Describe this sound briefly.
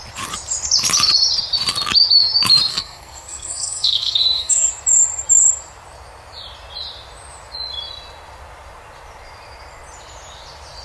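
Songbirds chirping and trilling in short phrases, with quiet gaps between them.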